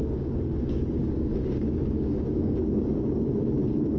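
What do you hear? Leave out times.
Cabin noise of an ATR turboprop rolling along the runway just after landing: its engines and propellers make a loud, steady rumble.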